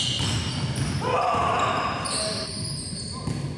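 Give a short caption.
A basketball bouncing on a gym floor during play, with several short high sneaker squeaks on the court and players' voices in the background.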